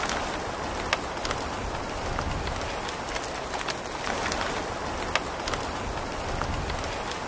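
Steady rain falling: an even hiss dotted with sharp taps of individual drops landing close by, two of them louder.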